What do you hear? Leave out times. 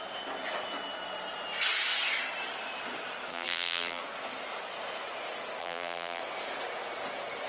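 Freight train rolling past, its wheels clattering over the rail joints.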